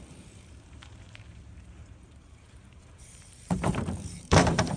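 A BMX bike hitting a makeshift ramp a little under four seconds in, then a louder impact as it lands under a second later.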